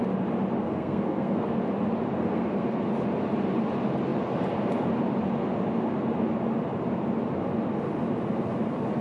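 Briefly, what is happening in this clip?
Steady road and engine noise inside a car's cabin while driving through a road tunnel, with a low, even hum underneath.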